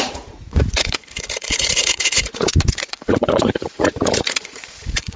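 Metal tools clinking and knocking against the Dorman 2RB diesel's cylinder head and studs as a spanner is handled, with a short rasping scrape about one and a half seconds in.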